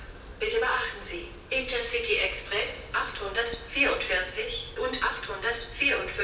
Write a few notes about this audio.
lautsprecheransage, soundmap nrw, - social ambiences, topographic field recordings